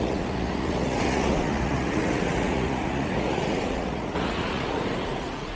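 Waves washing onto a sandy beach, a steady rush of surf, with wind rumbling on the microphone.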